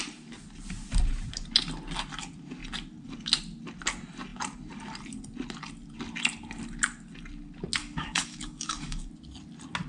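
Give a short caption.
A person chewing satay close to the microphone: irregular wet, crunchy chewing and lip-smacking sounds, over a low steady hum.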